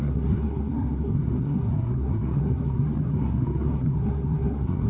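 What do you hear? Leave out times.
Kawasaki W650's air-cooled parallel-twin engine running steadily while the motorcycle cruises along the road.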